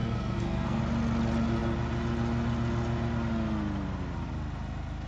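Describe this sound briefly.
Cub Cadet lawn tractor's engine running steadily as it is driven.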